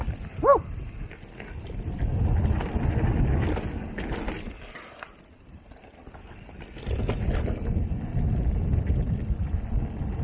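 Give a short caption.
Mountain bike descending a dirt trail: a steady low rush of wind on the microphone mixed with tyre noise on dirt, with sharp rattles from the bike over bumps.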